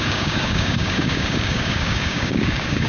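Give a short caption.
1999 Ford F-250's 7.3-litre Power Stroke turbo-diesel V8 running.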